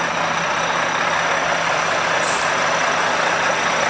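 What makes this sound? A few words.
background noise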